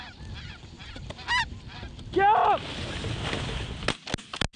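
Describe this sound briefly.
Snow geese calling: a steady stream of short, high, yelping honks, many overlapping.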